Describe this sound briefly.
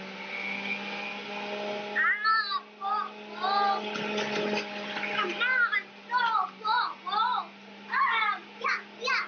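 Breville Fountain Duo centrifugal juicer motor running with a steady hum while produce is pushed down the feed chute.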